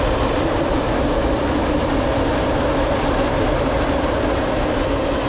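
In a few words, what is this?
freight train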